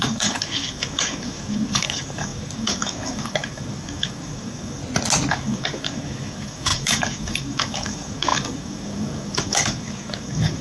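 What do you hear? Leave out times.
Bare snap-off knife blade shaving thin curls off a bar of Palmolive olive soap, an irregular run of crisp clicks and scrapes as each curl comes away, with a few louder cracks.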